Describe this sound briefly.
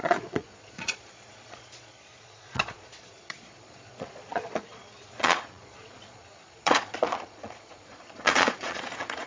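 Machete blade chopping at the edge of a wooden board.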